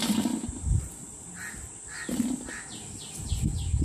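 Birds calling: a string of quick falling chirps repeating throughout, with a few rougher calls in the middle. Two soft knocks, about a second in and near the end, come from dried raw mango pieces being gathered into a steel bowl.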